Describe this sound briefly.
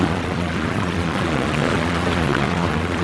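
Steady low drone of the helicopter destroyer JS Kaga (DDH-184), a gas-turbine warship, passing at a distance, mixed with wind on the microphone and the wash of water.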